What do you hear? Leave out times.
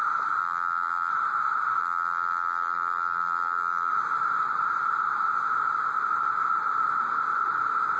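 Dense chorus of periodical cicadas (Brood II, 17-year cicadas) singing all together: one steady, even drone with no breaks.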